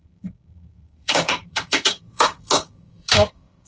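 Guard-locking safety switches clicking one after another as their locks switch: about nine sharp clicks over two seconds, staggered by the built-in delay from tap to tap that prevents a current surge when all the switches are commanded at once.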